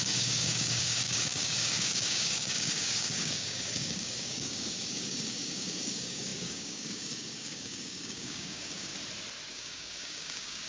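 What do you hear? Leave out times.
Ten-car N-gauge model train, a Micro Ace Keio 9000 series, running on TOMIX canted track: a steady hissing rattle of wheels on the rails.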